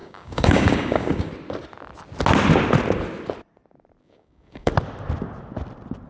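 Two sharp smacks of gloved Wing Chun strikes landing on a training partner, about two seconds apart, each followed by about a second of shuffling footwork on a mat. A single lighter knock follows.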